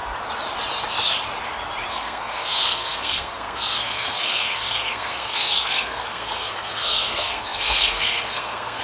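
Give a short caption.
Birds chirping and trilling, many quick high calls over a steady hiss.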